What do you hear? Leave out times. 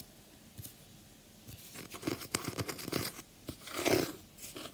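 Fingers scratching, rubbing and tapping on a cardboard fidget board and the toys stuck to it: irregular crunchy scrapes.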